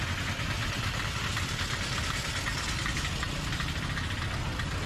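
Idling and slow-running engines of three-wheeler auto-rickshaws and scooters in dense traffic: a steady low engine rumble under a busy background din.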